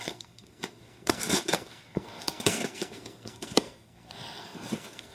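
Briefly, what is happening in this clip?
Hands opening a taped cardboard box: tape tearing and cardboard scraping and rustling in irregular bursts.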